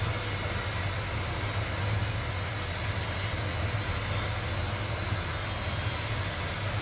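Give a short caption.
Artificial rain rig spraying water over test insulators in a high-voltage laboratory.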